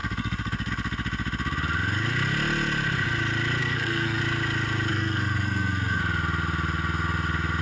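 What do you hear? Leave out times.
Yamaha snowmobile engine running while riding.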